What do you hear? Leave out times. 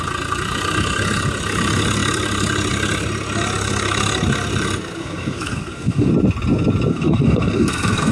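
Swaraj 744FE tractor's three-cylinder diesel engine running steadily while pulling a cultivator.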